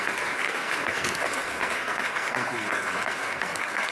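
Audience applauding, with a few distinct claps close by at about three a second standing out from the general clapping.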